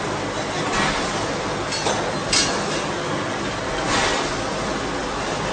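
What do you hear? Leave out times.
D53K radial-axial ring rolling mill running as it rolls a red-hot steel ring: a steady mechanical drone with a low hum, broken by several brief harsh hissing-scraping bursts.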